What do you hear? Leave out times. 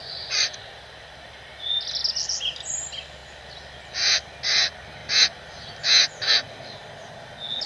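Fledgling common grackle begging for food with runs of rapid, squeaky calls. Short sharp clicks come singly and in quick pairs throughout.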